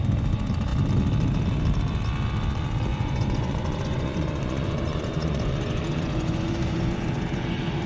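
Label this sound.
paramotor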